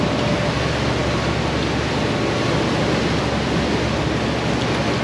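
Steady rush of wind and water over a low, constant engine drone, as of a fishing boat under way at sea.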